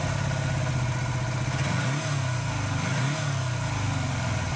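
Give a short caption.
Yamaha XS250 Special's 17E air-cooled parallel-twin four-stroke engine idling, heard through its muffler.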